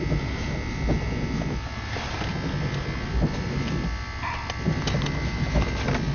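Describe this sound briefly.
A car's engine idling, heard from inside the cabin. Over it come rustling and a few scattered knocks and clicks as someone moves about in the seat.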